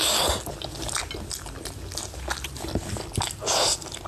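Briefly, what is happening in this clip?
A person biting and chewing pork trotters: a steady run of wet clicks and smacks from the skin and cartilage.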